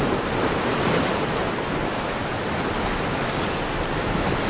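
Surf breaking and washing onto a sandy beach: a steady rushing of waves.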